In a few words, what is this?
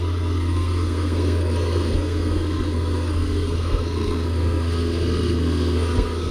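truck engine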